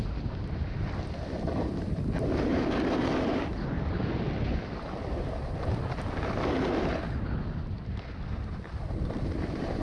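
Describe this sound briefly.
Wind buffeting an action-camera microphone during a fast descent on a snowboard.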